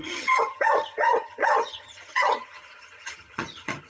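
A dog giving about five short, high yips in quick succession, each falling in pitch, in the first two and a half seconds.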